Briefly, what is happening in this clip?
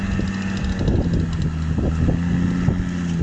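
Electric winch hauling a Land Rover Discovery Td5 out of deep mud on its line.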